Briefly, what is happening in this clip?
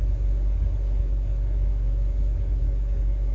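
BMW N52 straight-six idling steadily at the twin tailpipes during an anti-carbon decarbonising treatment.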